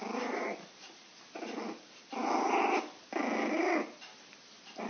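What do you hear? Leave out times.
Five-week-old puppies growling in play while they wrestle.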